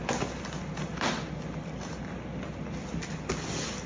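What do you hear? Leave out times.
Scissors cutting packing tape on a cardboard box.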